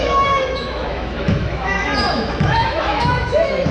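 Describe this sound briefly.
Basketball bouncing on a hardwood gym floor a few times during play, with shouting voices of players and spectators echoing in the large gym.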